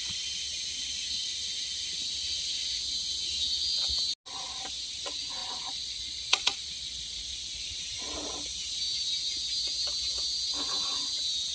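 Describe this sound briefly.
A steady, high-pitched insect chorus, like crickets or cicadas, swelling and fading.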